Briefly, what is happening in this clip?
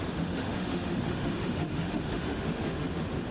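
Narrow-gauge train running steadily along the track, its wheels clattering over the rail joints.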